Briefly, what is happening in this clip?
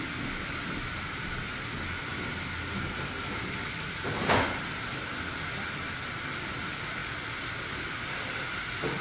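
N scale model freight train running along the layout track: a steady whirring hiss with a faint high whine, broken by a few scattered sharp clicks.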